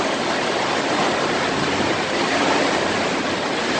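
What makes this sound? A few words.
rain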